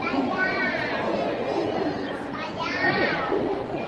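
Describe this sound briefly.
Chatter of children's and adults' voices.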